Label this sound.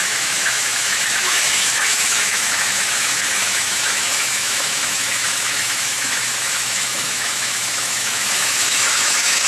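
frying fish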